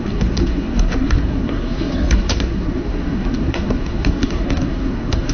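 Typing on a computer keyboard: faint, irregular keystrokes scattered throughout, over a low steady hum.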